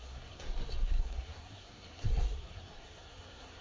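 Wind buffeting the camera's microphone while riding a road bike: a low rumble that swells in two gusts, about a second in and again just past two seconds.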